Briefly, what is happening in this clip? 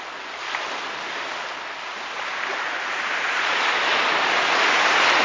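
Small ocean surf breaking and washing up a sandy beach.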